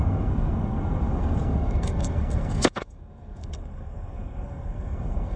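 Road and engine noise inside a moving car's cabin, a steady rumble. About halfway through there is a sharp click and the noise drops suddenly, then comes back quieter and slowly builds again.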